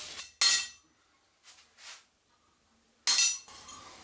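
Two sharp metallic clinks of steel striking a steel anvil, each ringing briefly, about half a second in and again near the end, with two faint taps between them.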